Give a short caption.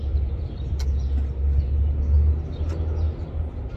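Clothing rubbing and brushing over the camera's microphone: a low rumble that swells and fades, with rustling and a few sharp clicks.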